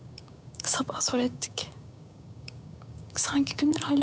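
A woman speaking in a soft, hushed voice close to a whisper, in two short phrases: one about a second in and another near the end.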